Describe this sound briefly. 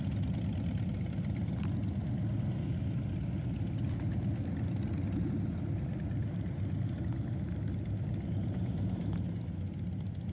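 Procession of touring motorcycles riding slowly past one after another, their engines running in a loud, steady, overlapping low drone.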